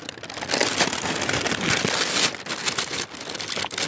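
Water pouring and splashing into a hot-water storage tank, a dense crackly splashing that swells about half a second in, with a hand stirring through the water near the end.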